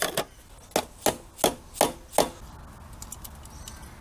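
Five sharp taps in quick succession, about three a second, after a few lighter clicks: hand work fitting the quiet core baffle into an FMF Powercore 4 exhaust, an insert held by one screw done up with an Allen key.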